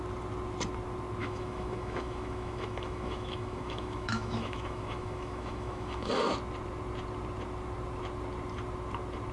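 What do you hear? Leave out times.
Eating ramen noodles.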